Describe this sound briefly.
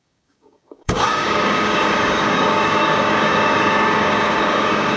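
Metal lathe running steadily while a homemade square rotary broach in the tailstock cuts a square socket into the spinning workpiece, a dense mechanical whir with several steady tones.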